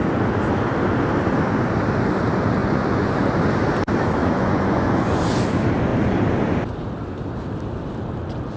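Steady roar of Niagara's American Falls, a dense rush of falling water. It cuts off abruptly about three-quarters of the way through, leaving a quieter rushing.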